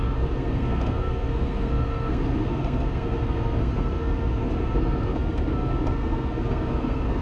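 Cat D5N XL bulldozer's diesel engine running steadily under load while the dozer tracks and pushes dirt, heard from inside the cab, with a steady whine over the engine noise and a few light ticks near the end.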